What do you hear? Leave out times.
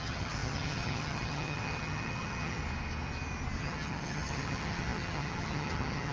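Steady road and engine noise heard inside a moving car driving in city traffic.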